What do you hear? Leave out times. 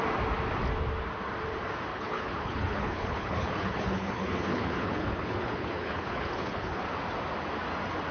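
Emirates Airbus A380-861 climbing away on a go-around.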